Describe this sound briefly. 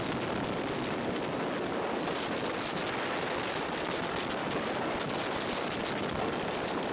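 Semi-truck diesel engine running, loud and steady, with wind noise on the microphone.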